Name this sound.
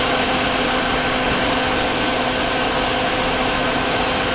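fan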